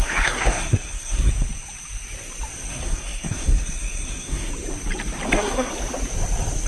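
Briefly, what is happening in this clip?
Shallow river water sloshing and splashing in irregular surges as someone wades through it.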